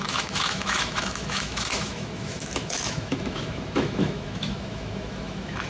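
Scissors cutting open the top of a heavy paper bag, with crisp paper rustling and crinkling. A few sharp clicks and knocks of things set down on the stone countertop follow.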